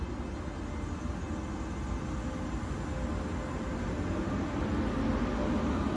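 CP suburban electric multiple unit pulling away from the platform, its traction motors giving a whine that rises in pitch as it gathers speed, the running noise growing steadily louder.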